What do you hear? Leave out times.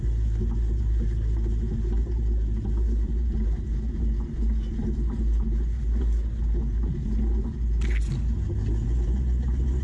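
Four-wheel drive's engine working at low speed on a rough off-road track, its pitch rising and falling as it revs up and eases off over and over.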